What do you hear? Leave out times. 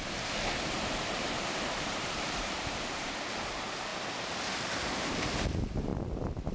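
Surf breaking and washing up a sandy beach.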